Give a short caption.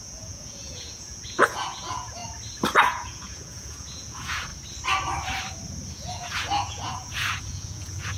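Puppies yapping and whimpering in short, separate calls.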